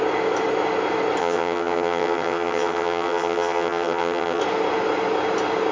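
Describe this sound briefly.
Class 59 diesel locomotive's EMD two-stroke V16 engine running steadily, a constant hum with a strong steady tone.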